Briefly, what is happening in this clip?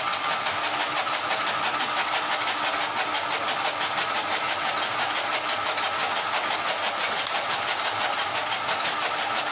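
Motor-driven chaff cutter running steadily, chopping green fodder as it is fed in by hand, with a fast even whirr.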